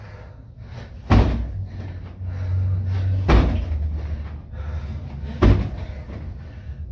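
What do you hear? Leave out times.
Punches and kicks landing on a free-standing BOB (Body Opponent Bag) training dummy.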